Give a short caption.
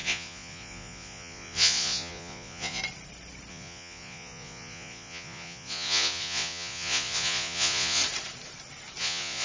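Split bamboo strips clattering and scraping against each other and on a concrete floor as they are picked up and laid out, in irregular bursts with a few sharp knocks.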